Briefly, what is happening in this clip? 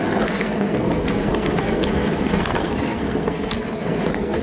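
Bicycle tyres rolling over a gravel path, a steady crunch mixed with wind noise, with scattered sharp clicks from stones.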